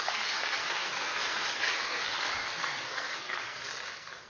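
A seated audience of a few dozen people applauding, the clapping dying away near the end.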